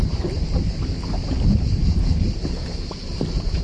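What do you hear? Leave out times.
Wind on the microphone and water lapping against a boat's hull, coming and going unevenly, over a steady high hiss.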